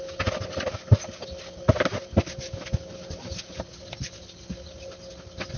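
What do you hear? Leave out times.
Hands kneading crumbly flour-and-margarine pastry dough in a plastic bowl and pressing it onto a stainless steel counter: faint, irregular soft thuds and pats.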